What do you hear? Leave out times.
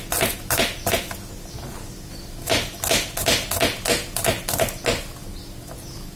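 Kitchen knife slicing garlic cloves on a plastic cutting board.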